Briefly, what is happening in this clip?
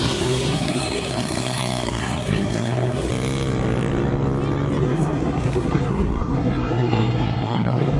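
Small pit bike engines running and revving as the bikes race, their pitch rising and falling with the throttle.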